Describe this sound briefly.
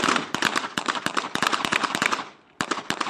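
Rapid small-arms gunfire on a shooting range.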